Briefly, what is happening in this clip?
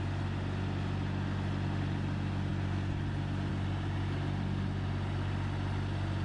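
Diesel engine of a small 3-ton road roller running steadily as the roller drives.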